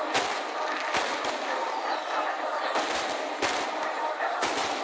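Fireworks going off: about seven sharp bangs at irregular spacing, some in quick pairs, over steady crowd noise.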